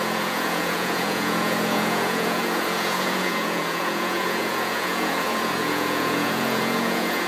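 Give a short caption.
1979 Hoover U4082 commercial upright vacuum cleaner running on carpet, a steady motor hum whose pitch shifts slightly as it is pushed back and forth.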